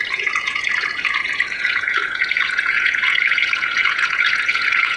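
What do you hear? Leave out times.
Water dripping and trickling at a flowing artesian well.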